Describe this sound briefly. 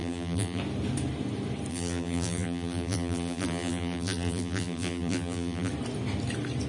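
Mukbang eating sounds: a metal fork and ceramic spoon clicking and clinking against a ceramic soup bowl, with wet, squishy chewing of meatballs and noodles.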